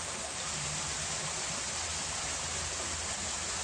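Small rocky stream rushing over stones: a steady hiss of flowing water.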